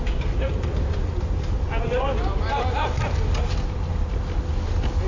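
Outdoor ambience: a steady low rumble, with faint distant voices calling about halfway through and one sharp knock just after them.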